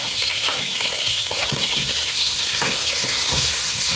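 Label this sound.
chopping and frying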